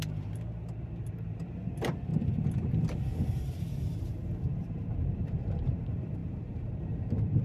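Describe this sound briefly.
A car being driven.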